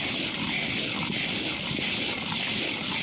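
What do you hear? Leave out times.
Hot salt and chickpeas swishing and rattling in a large iron pan as a clay pot is swept round and round through them, a regular scraping hiss: chickpeas being parched in hot salt.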